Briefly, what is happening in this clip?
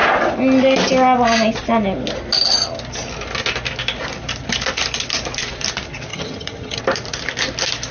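Foil booster packs and cards being handled and set down on a table: scattered small clicks, taps and light rustles.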